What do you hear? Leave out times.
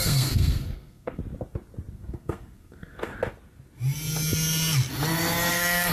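Maplin robotic arm's small geared DC motors whirring in short runs as the arm moves.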